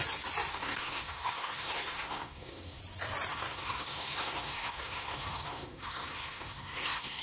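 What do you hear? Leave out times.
Metal spoon stirring and scraping in a stainless steel pot of hot water with salt, vinegar and baking soda, working the mixture until it dissolves. There are a few sharp clinks of spoon on pot and a few short pauses.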